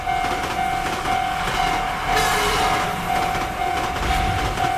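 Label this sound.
crossing alarm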